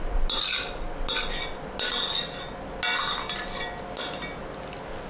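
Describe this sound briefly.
Metal spatula scraping and knocking against a metal kadai as a thick cooked chutney mixture is scraped out onto a plastic tray.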